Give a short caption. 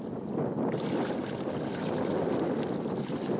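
Wind rumbling on the microphone over open river water.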